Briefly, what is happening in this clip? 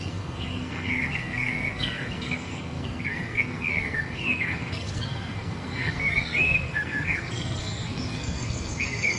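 Several songbirds chirping and singing in a busy chorus, with two rapid high trills, over a faint low steady hum.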